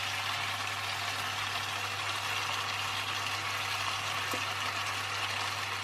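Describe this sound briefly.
Diced chicken sizzling steadily as it fries in a nonstick pan, stirred with a plastic spatula that gives a few light scrapes and taps against the pan.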